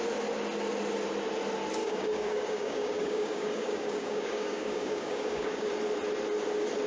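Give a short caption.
Seibu 6000 series electric train running through a subway tunnel, heard from inside the car: a steady rumble of wheels and rails with a steady motor whine over it.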